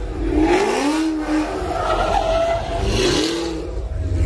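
A car engine revving hard over and over, its pitch rising and falling several times, with tyres squealing.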